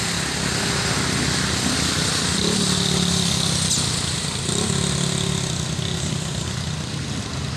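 Car engine idling steadily with a low hum, swelling a little twice, about two and a half and four and a half seconds in.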